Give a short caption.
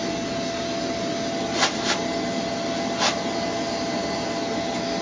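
Vacuum cleaner running steadily while its hose nozzle is drawn over a freshly sanded windowsill, sucking up the sanding dust. Louder rushes of suction and scraping come each time the nozzle is pushed along the sill.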